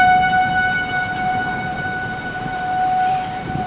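Outdoor tornado warning siren sounding one long steady tone, its loudness slowly fading and swelling, over a low wind rumble.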